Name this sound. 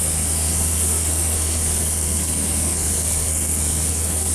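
machinery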